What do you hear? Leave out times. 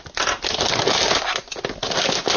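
Packaging crinkling and rustling in irregular crackles as a small FPV racing quadcopter is unpacked from its box.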